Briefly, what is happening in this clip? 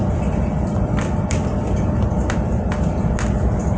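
Tarot cards shuffled hand to hand: irregular sharp clicks and taps as packets of cards drop onto the deck, about ten of them, over a faint steady hum.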